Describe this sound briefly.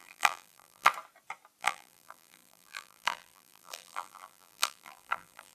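Soldering iron tip and solder wire clicking and tapping at a circuit board's header pins while a resistor is soldered on.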